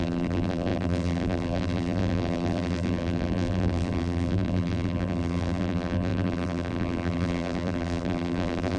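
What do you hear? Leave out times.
Cars of two freight trains rolling past each other on adjacent tracks, a steady, continuous rumble of steel wheels on rail.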